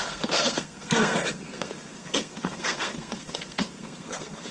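Cardboard packaging being handled as a small diecast toy car is worked free of its cardboard insert: a scatter of small clicks and scrapes with rustling between them.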